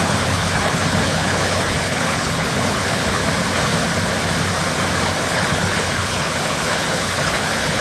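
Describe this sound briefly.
Steady rushing and splashing of the Merlion fountain's large water jet pouring into the bay.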